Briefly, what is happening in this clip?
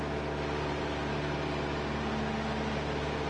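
Cessna 172P's four-cylinder Lycoming engine and propeller running steadily, heard from inside the cabin over a rush of air noise.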